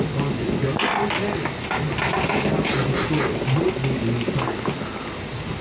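Swivel office chair turning, with a run of clicks and rattles from its base from about one to three seconds in.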